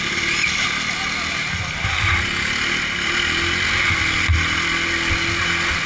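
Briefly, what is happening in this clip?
Honda TRX 125 ATV's small single-cylinder engine running faintly as it drives through shallow river water, over steady rushing water and a low wind rumble on the microphone.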